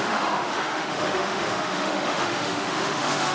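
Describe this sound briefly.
A field of winged 360 sprint cars racing on a dirt oval. Their V8 engines run at high revs, with the pitch rising and falling as cars go through the turn and pass by.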